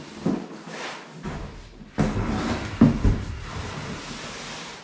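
A heavy cardboard box is hoisted onto a wooden workbench and shoved into place, with cardboard rustling and scraping. It lands with a sudden jump in noise about two seconds in and a sharp knock about three seconds in, then scrapes as it slides across the bench top.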